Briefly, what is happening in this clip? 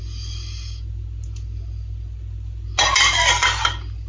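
Metal spoon clinking and scraping against the dishes while scooping set jelly.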